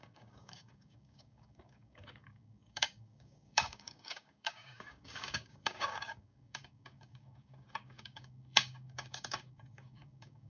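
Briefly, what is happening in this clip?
Scattered clicks, taps and scrapes of a screwdriver and the black plastic housing of a Bodum electric coffee grinder being handled during reassembly.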